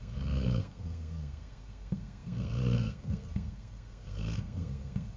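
Black Labrador retriever snoring in its sleep: three soft snores about two seconds apart, the loudest about two and a half seconds in.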